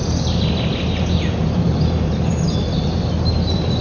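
Birds singing: quick chirps and short falling notes, then a thin held whistle near the end, over a steady low background rumble.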